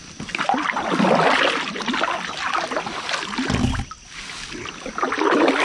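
Water splashing and sloshing around a kayak, with knocks against the hull, in two spells of a few seconds each.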